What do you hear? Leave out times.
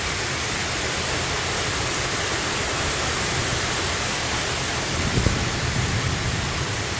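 Heavy downpour of rain falling steadily.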